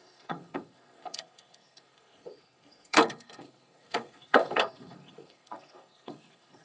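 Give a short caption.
Irregular knocks and clatters in a small boat as the rod and tackle are handled after landing a perch.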